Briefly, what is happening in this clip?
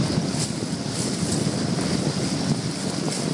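Wind buffeting the microphone and water rushing past a small sailboat under way. The character changes abruptly a few times.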